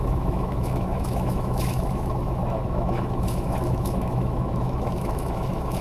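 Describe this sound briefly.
Wind rumbling on the microphone and water rushing along the hull of a J-35 sailboat under sail.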